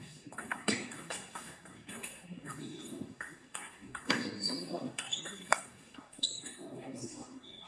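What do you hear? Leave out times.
Celluloid-type table tennis ball clicking off rubber bats and the table in rallies: a run of sharp, irregular clicks with short gaps, amid voices of people talking in the hall.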